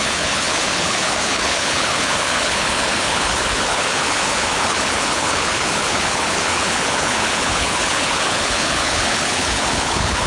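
Mountain creek cascading over granite boulders: a steady, even rush of water.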